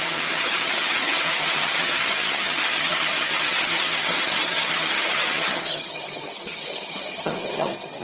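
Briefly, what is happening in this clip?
Water-spray jets hissing inside a 5-gallon bottle rinsing and filling machine as the bottles pass through.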